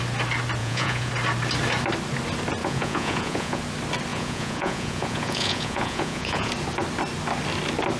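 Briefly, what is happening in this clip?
Screwdriver turning the screw of a worm-drive metal hose clamp to tighten it around the intake snorkel: faint, irregular small clicks and ticks.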